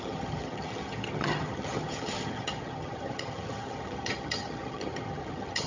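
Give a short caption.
Scattered sharp clicks and light knocks from small hand tools and a circuit board being handled.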